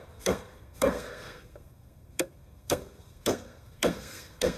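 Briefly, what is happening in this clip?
Stiletto TiBone titanium framing hammer driving nails into a pressure-treated 2x8 lumber frame.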